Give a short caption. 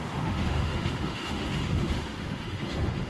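Ocean surf washing in and breaking along the shore, with wind rumbling and buffeting on the microphone.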